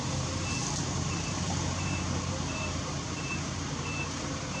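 A steady low hum with a short, high-pitched beep repeating roughly every three-quarters of a second.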